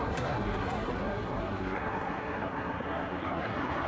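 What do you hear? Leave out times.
Front loader's engine running steadily, with wind rushing on the microphone.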